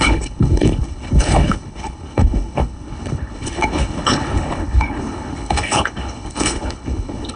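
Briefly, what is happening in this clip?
Flatbread being torn and broken by hand.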